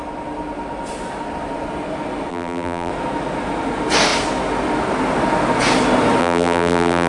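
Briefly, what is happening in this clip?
Indian Railways WAP-7 electric locomotive hauling a passenger train into the platform.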